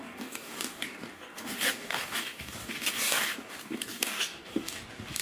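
Gift wrapping paper being ripped and crumpled by hand off a cardboard box: an irregular run of tearing rasps and crinkles, densest about halfway through.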